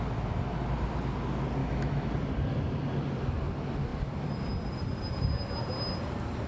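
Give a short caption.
Caterpillar C13 ACERT diesel engine of a NABI 40-foot transit bus running, heard on board.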